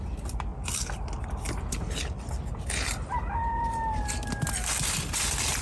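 Leaves rustling and crackling in irregular short bursts as foliage is handled close to the microphone, with a single long, slightly falling call about halfway through.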